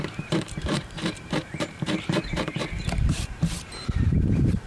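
Quick, short scraping strokes of a small hand blade over the finished spruce top of an acoustic guitar, about six strokes a second, taking leftover CA glue and tape residue off the finish. About four seconds in, the strokes stop and a brief burst of low rushing noise follows.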